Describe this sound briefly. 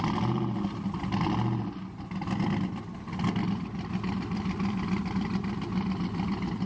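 Drag-racing pickup trucks accelerating hard down the strip, the engine sound rising in pitch as they pull away. After a cut, a square-body Chevrolet Silverado's engine idles loudly and is briefly revved a few times.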